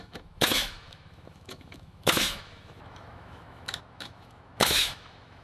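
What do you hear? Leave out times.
Pneumatic framing nailer driving nails into lumber.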